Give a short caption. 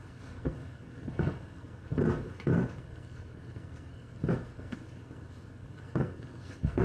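Spatula folding meringue into batter in a stainless steel bowl.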